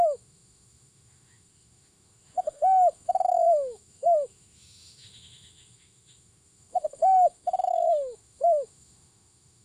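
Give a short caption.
Spotted dove cooing.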